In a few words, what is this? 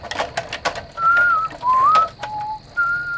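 whistling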